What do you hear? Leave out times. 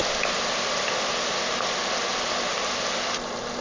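Potato sticks lowered in a wire basket into deep-fryer oil at 190 °C.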